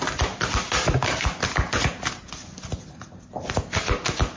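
A deck of tarot cards being shuffled by hand: rapid papery card clicks for about two seconds, a short lull, then more shuffling and cards handled near the end.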